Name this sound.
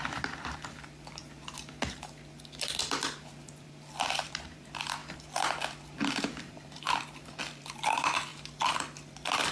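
ice chewing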